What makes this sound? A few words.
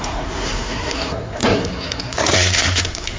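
baking paper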